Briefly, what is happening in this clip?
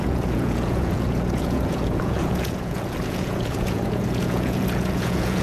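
Steady low engine drone made of several constant humming tones, under a hiss of wind and water noise, with a few faint knocks.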